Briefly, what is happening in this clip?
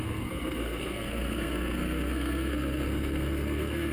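Yamaha XTZ125 motorcycle's single-cylinder four-stroke engine running under way, its pitch rising and falling with the throttle.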